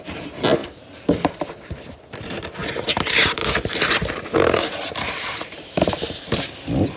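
Pages of a picture book being handled and turned: paper rustling and sliding, with a few sharp flicks and taps, the first about half a second in.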